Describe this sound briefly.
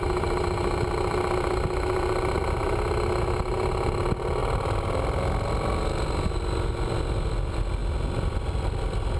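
Yamaha motorcycle engine running on the move, its note rising and falling a few times with changes of speed, over heavy wind rush on the camera's microphone.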